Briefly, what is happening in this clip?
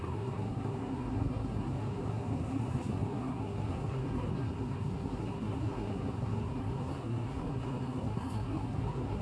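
Doosan Solar 500LC-V crawler excavator's diesel engine running steadily, an even drone with a steady hum.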